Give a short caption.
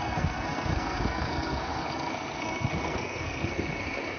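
A JCB 3DX backhoe loader's diesel engine runs steadily with a high whine over it while the machine works.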